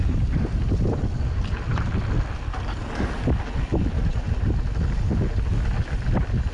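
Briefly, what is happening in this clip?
Wind buffeting the microphone of a camera riding on a mountain bike during a fast descent on a dirt singletrack, with many short clicks and knocks from the bike rattling over bumps.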